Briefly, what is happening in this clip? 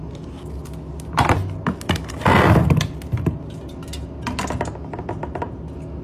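Eggs, strawberries and pudding cups set one at a time into clear plastic fridge-organiser bins.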